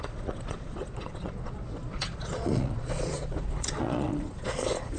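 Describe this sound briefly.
Close-miked chewing and mouth sounds of a person eating rice and meat by hand, with many irregular sharp wet clicks and smacks.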